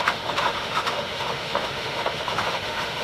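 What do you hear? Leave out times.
Van's manual roll-out awning being wound open with a crank rod.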